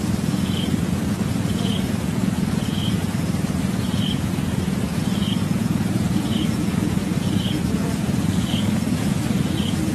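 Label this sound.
forest ambience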